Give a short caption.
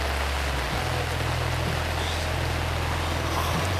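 Steady rain falling on the surface of a reservoir, an even hiss, over a low steady rumble.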